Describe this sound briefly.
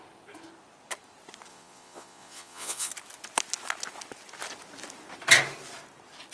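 A metal curbside mailbox and paper mail being handled: three sharp knocks.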